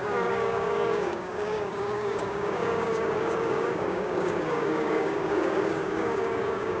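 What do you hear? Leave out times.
Steady buzzing of a swarm of bees, several pitches droning together and wavering slightly.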